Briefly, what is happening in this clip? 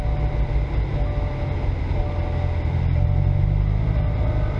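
Car engine and road noise heard from inside the cabin while driving slowly, a steady low rumble.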